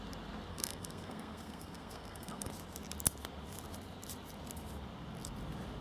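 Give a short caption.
Rotating bezel of a Casio MRW-200H watch being turned by fingers: a run of small, irregular clicks.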